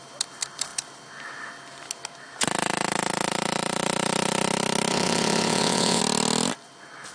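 Rustling underfoot with a few sharp snaps. Then, about two and a half seconds in, a loud, rough buzzing tone starts abruptly, holds for about four seconds with its pitch creeping slightly up, and cuts off suddenly.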